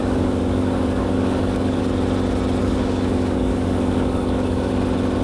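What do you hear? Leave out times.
Enstrom helicopter in cruise, heard from inside the cockpit: a steady drone of engine and rotor with several constant low tones.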